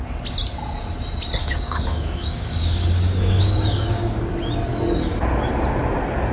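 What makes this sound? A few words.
bird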